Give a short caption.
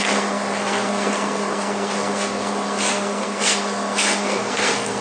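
Wooden spoon stirring a thick, shaggy bread dough in a plastic bucket: irregular soft knocks and scrapes against the bucket, over a steady low hum.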